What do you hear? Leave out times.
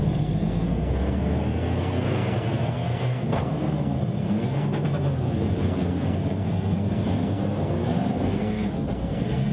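Several demolition-derby compact cars' engines running and revving at once, their pitches rising and falling over one another.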